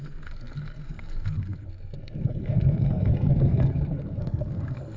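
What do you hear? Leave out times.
Scuba diver breathing through a regulator underwater.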